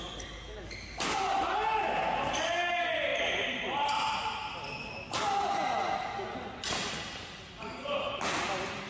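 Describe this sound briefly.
Badminton doubles rallies: sharp repeated smacks of rackets striking the shuttlecock, with court shoes squeaking on the mat as the players lunge and turn.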